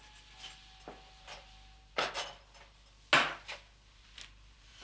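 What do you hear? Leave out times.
Irregular knocks and clinks of small hard objects being picked up and set down on a counter, about ten in all.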